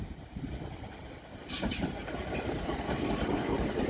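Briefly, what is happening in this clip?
Hull Trains Class 802 high-speed train passing close by: wheels clattering over rail joints under a steady whine.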